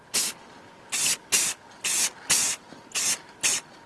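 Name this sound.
spray paint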